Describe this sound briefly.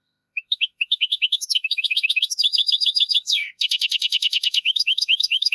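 European goldfinch singing: long runs of rapid twittering trills and quick rising notes, in phrases broken by a few short pauses.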